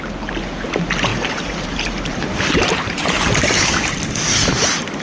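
Hooked trout thrashing and splashing at the water's surface as it is played in toward a landing net; the splashing grows louder about halfway through.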